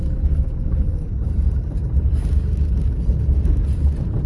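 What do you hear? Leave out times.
Truck engine and tyres on a dirt road, heard from inside the cab: a steady, loud low drone while driving.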